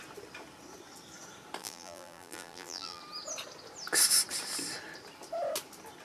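Birds chirping, with a few short gliding calls in the middle and a brief, loud rustling burst about four seconds in.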